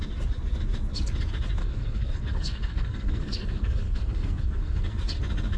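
Mother dog panting, over a steady low rumble.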